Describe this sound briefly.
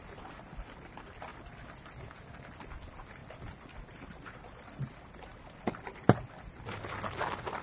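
Rain falling on leaves and wet ground, with scattered single drops ticking.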